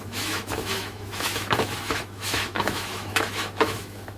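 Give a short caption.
Hands kneading yeast dough in a large plastic bowl.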